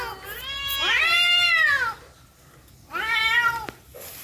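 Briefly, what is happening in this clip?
Tomcat caterwauling in a rivalry over a female cat: about eight long, drawn-out yowls, each rising and falling in pitch, with short pauses between them.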